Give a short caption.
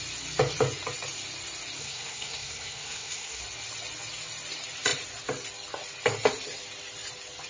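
Chicken pieces and garlic sizzling in a frying pan, with a wooden spatula stirring and knocking against the pan.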